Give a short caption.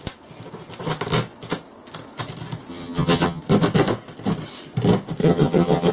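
Hands working at a cardboard shipping box and its packing tape: scattered scrapes and rubs.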